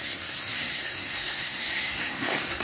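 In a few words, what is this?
fish splashing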